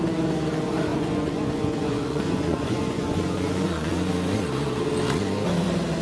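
Motorcycle engine held at steady high revs during a wheelie, with the revs dipping and rising again about four and a half seconds in.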